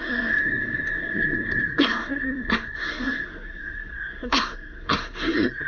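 A woman gasping and sobbing in short, sharp catches of breath, several in a row, with breathy exhalations and brief low moans between them: a fit of distress brought on by traumatic memories. A faint steady high whine runs underneath.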